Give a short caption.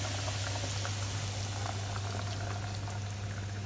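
Spätzle frying in butter in a pan.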